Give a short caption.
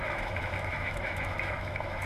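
A mountain bike running fast over a leaf-strewn dirt forest track: a steady rush of wind on the bike-mounted microphone over the rumble of the tyres, with scattered small rattles and clicks from the bike.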